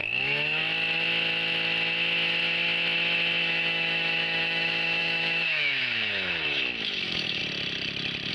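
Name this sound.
brush cutter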